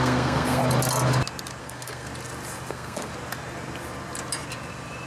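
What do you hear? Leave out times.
Scattered metallic clicks and taps of hands and tools working on a small OHV engine's valve gear.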